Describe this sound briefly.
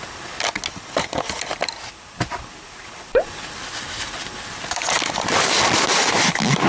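Handling noise: scattered clicks and knocks with bursts of rustling as fabric and hands brush close to the camera's microphone.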